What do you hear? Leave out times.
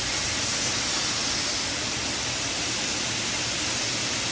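Steady rush of churning water in an industrial chicken-meat washing machine's tank, with its motors and belt conveyor running.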